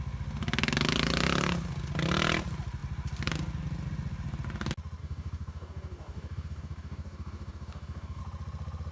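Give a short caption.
Trials motorcycle engine ticking over with a steady beat, opened up in short sharp bursts of throttle as the bike climbs over boulders.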